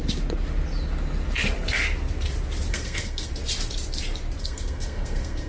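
Dachshund puppy's claws clicking on a laminate floor as it scampers about: scattered light ticks, the loudest pair about one and a half seconds in, over a faint low hum.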